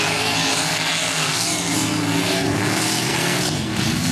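Mud-racing pickup truck engines revving hard through the mud pit. The engine pitch rises and falls as the throttle is worked, over a steady rushing noise.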